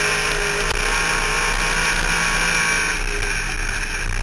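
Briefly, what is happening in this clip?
Race car engine heard from inside the cockpit, running hard at racing speed.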